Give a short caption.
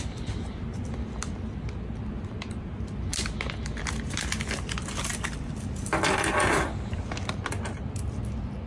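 Small steel nuts, washers and bolts clinking and ticking as they are picked up and set down on a desktop, in scattered light clicks. A few short stretches of plastic wrapping rustling, over a steady low hum.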